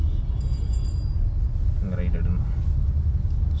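Steady low rumble of a car's engine and road noise heard inside the cabin as the car moves slowly.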